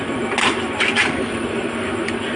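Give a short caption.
Electric arc welding on a metal cage frame.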